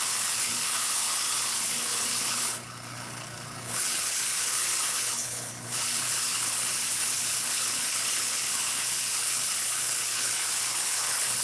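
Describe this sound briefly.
Electric bench motor driving a flap sanding wheel, humming steadily, with the loud hiss of a carved wooden figure pressed against the spinning abrasive flaps. The hiss breaks off for short moments as the carving is lifted away.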